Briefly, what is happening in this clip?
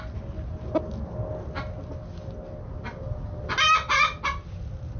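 Chickens calling.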